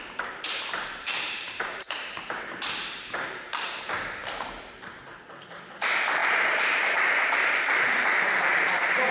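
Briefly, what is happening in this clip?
Table tennis rally.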